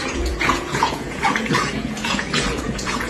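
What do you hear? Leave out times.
Tap water running from a faucet into a ceramic bathroom sink, broken every moment by splashes as a golden retriever laps at the stream with its tongue.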